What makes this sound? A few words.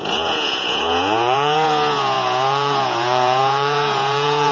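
chainsaw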